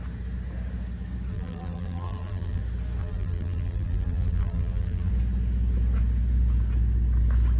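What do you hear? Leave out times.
Holden Commodore VE Series II SV6 ute's SIDI V6 engine idling steadily, a low even hum that grows louder.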